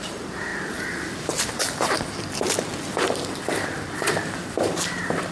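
Footsteps on a hard floor, a regular tread of about two steps a second, starting about one and a half seconds in, over a steady low background hum. Crows caw faintly in the background.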